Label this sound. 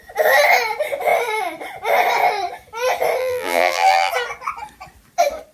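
laughter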